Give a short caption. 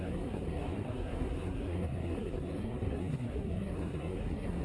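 BMW F650GS motorcycle engine running steadily while riding along, mixed with the rush of wind and road noise on the onboard camera's microphone.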